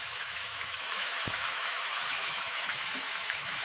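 Ginger and green chilli paste, ground with a little water, sizzling in hot mustard oil in a kadhai. The moisture in the paste makes a steady frying hiss that grows a little louder about a second in.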